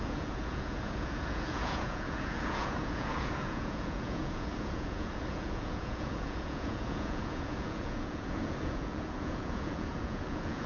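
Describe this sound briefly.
Mercedes-Benz Actros L truck driving at road speed: a steady drone of engine, tyre and wind noise, with a few brief swells of higher noise.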